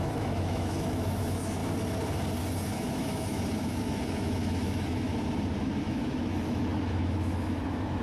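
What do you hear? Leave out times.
Norfolk Southern intermodal freight train passing: a steady low diesel locomotive drone under the rumble of double-stacked container well cars rolling by.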